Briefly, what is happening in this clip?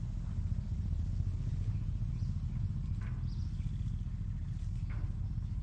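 A small engine running steadily, an even low hum.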